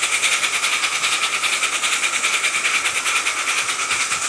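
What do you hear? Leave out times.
Miniature ride-on railway locomotive hauling loaded passenger cars along the track, running steadily with a fast, even beat over a hiss.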